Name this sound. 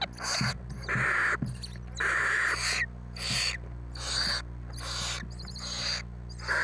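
owl chick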